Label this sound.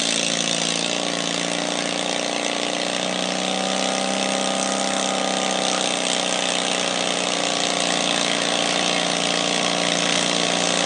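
garden tractor engine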